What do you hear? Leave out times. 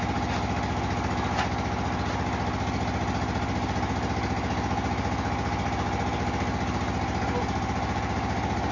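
Engine-driven clay brick-moulding machine running steadily as clay is pressed through it, a constant mechanical hum with a few faint clicks.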